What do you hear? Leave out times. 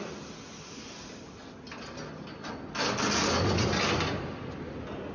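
Cut carbon-steel plate being lifted and shifted on the steel slats of a plasma cutting table, scraping and knocking against them.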